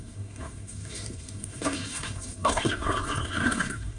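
Cinnamon water poured from a glass jug into a glass mug: a liquid trickle that starts suddenly about two and a half seconds in and runs for about a second, after a few faint sounds of hands working flour.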